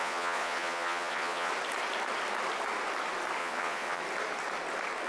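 A large audience applauding steadily, many hands clapping at once.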